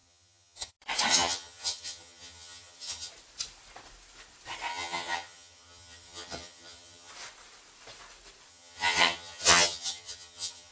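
Bed bug detection dog panting in loud, irregular bursts close by while it searches. A single click about half a second in, after a near-silent start.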